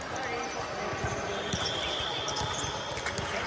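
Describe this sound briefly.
Volleyballs being struck by hands and forearms in a large echoing gym: irregular sharp slaps.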